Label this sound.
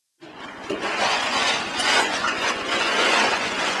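cutlery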